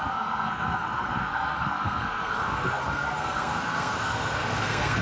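Siren of a 1992 Seagrave fire engine responding, sounding continuously with rapidly sweeping pitch. A low rumble grows louder near the end.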